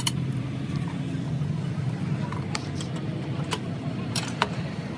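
Scattered sharp metallic clinks from the clamps of a flexible reinforced rubber hose being worked onto a pipe in a truck's engine bay, a pair at the start and another pair late on. A steady low hum of background noise runs underneath.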